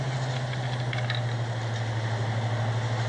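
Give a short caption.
Mainline diesel locomotive engine running as the locomotive rolls slowly into the platform.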